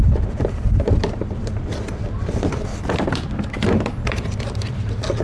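Clear plastic dome lid of a seed-starting tray being handled and pressed onto the tray: a string of light, uneven plastic clicks and crackles, the loudest a little under four seconds in.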